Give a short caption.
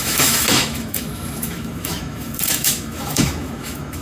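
Scattered knocks and clicks of a wooden shipping crate being taken apart, a side panel shifting against the frame.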